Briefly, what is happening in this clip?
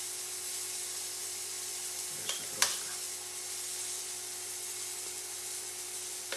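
Food sizzling in a frying pan on an induction hob, with a few sharp knocks of utensils.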